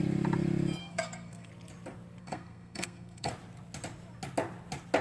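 A low, steady engine hum that cuts off suddenly about half a second in, followed by a series of sharp, irregular ticks, about three a second, growing louder near the end.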